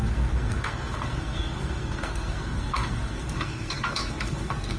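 Handling noise from metal audio connectors and cables: scattered light clicks and ticks, over a steady low rumble.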